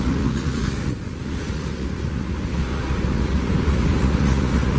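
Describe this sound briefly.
Freight train rolling past close by.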